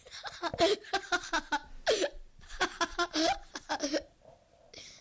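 A person laughing in rapid, choppy runs of short 'ha' pulses, several bursts a second, tailing off about four and a half seconds in.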